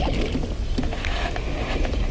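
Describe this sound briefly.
Spinning reel being cranked and fishing tackle handled in a small boat, with scattered clicks and knocks over a steady low rumble.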